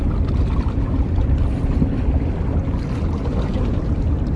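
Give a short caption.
Steady low rumble of wind buffeting the microphone outdoors at the water's edge.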